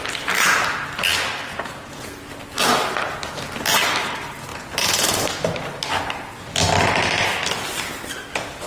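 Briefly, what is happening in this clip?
Hands working a fabric aircraft skin over its metal tube frame while pulling nylon zip ties tight. Irregular bursts of fabric rustling and zip-tie ratcheting are mixed with a few sharp knocks.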